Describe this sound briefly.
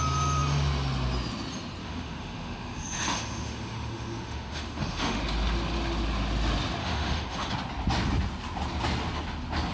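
Crane Carrier LET garbage truck working down the street.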